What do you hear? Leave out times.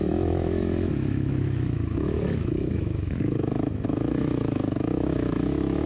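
Yamaha dirt bike engine running loud and close, revving up and down as the rider works the throttle through the trail, with chassis clatter over the bumps.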